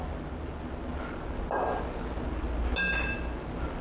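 A pair of kettlebells knocking together as they are swung and cleaned: a faint knock at first, then two loud metallic clinks about 1.5 and 3 seconds in, the second ringing briefly as the bells meet in the rack position.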